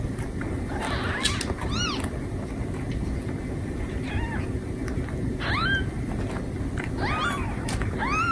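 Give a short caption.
Newborn Bengal kittens mewing faintly.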